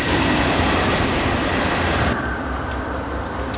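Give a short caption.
Double-stack container freight train passing close by: a loud, steady rumble of rolling wheels with scattered clicks and clanks from the rails.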